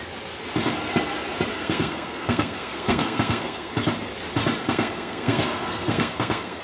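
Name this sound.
freight train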